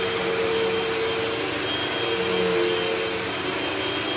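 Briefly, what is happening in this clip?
Red bagless upright vacuum cleaner running over carpet: a steady motor hum with a thin high whine above it, the tone wavering slightly as it is pushed back and forth.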